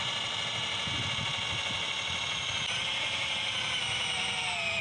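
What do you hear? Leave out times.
Cordless drill boring a hole through a thick steel winch plate.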